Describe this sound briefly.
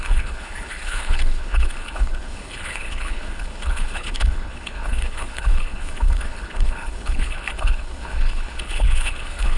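Mountain bike moving over rocky, gravelly ground.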